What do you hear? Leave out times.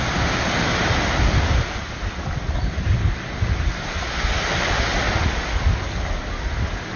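Seaside wind gusting on the microphone with a low rumble, over a wash of small waves on the beach that swells and eases in slow surges.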